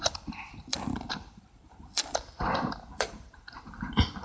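Small plastic clicks and taps of a Nikon Coolpix 800's card slot and body as a CompactFlash card is pushed in and the camera is handled, with three sharp clicks among them and a soft knock near the end.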